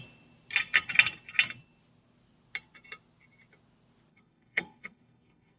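Light metallic clicks and ticks from a screwdriver and needle-nose pliers working a small screw and nut as the motor bracket is tightened. A quick run of clicks comes about half a second in, then a few single clicks, the loudest near four and a half seconds in.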